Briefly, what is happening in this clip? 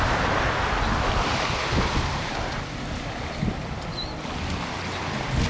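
Sea waves washing up the beach in slow swells, with wind buffeting the microphone.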